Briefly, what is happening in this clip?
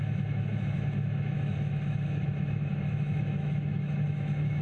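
Motorcycle engine running steadily at cruising speed, heard from the handlebars.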